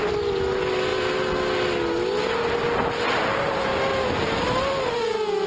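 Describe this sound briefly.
Motors and propellers of an FPV quadcopter whining, heard from its onboard camera, the pitch rising and falling continuously with the throttle as it flies.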